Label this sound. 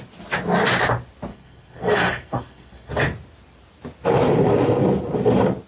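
desk chair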